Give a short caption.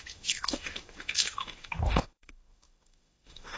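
A person chewing sushi with the mouth closed.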